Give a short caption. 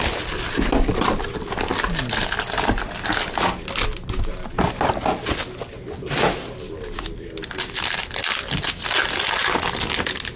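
Foil wrappers of Panini Elite Extra Edition baseball card packs crinkling and tearing open as cards are pulled out and handled, in irregular bursts of sharp crackling.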